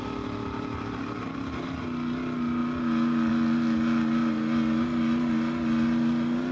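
Diesel pickup truck engine running steadily at high revs, growing louder about two and a half seconds in, then dropping off sharply near the end.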